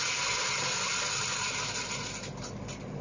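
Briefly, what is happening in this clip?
A crowd of fish churning and splashing at a pond's surface.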